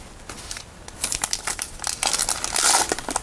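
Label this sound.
card pack wrapper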